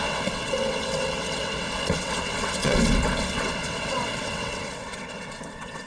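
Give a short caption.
Children's voices at play.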